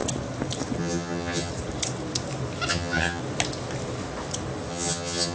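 Capuchin monkey giving a few short, high, falling chirps about two and a half seconds in and again near the end, over faint scattered clicks.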